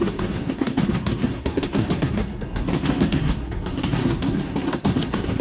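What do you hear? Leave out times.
Freight cars rolling past at close range: steady rumble of steel wheels on rail with repeated clacks as the wheelsets cross rail joints.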